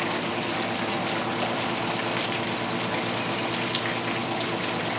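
Steady hiss of water spraying and running over a dog's coat in a stainless steel grooming tub as the shampoo is rinsed off.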